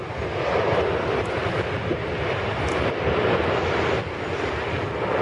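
Boeing 737 jet engines running loud on the runway: a steady rumble and roar that swells and eases irregularly.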